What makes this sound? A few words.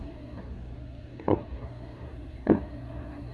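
fireworks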